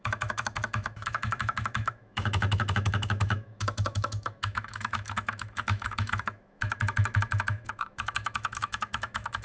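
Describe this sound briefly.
Fast typing on a Redragon Kumara K552 mechanical keyboard, its clicky switches giving a loud, audible click with each keystroke. The typing comes in runs broken by a few short pauses.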